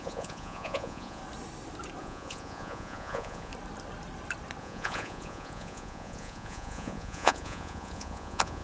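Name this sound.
birds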